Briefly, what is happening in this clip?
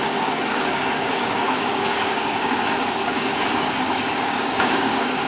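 Hydraulic chopped-hay baling press running with a steady mechanical drone from its electric motor and hydraulic pump, with a few light knocks.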